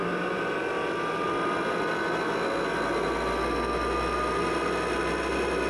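IBM 5150 PC running just after power-on: a steady hum and whine from its power-supply fan and IMI hard disk, with several high thin tones and a deeper low hum that grows from about halfway.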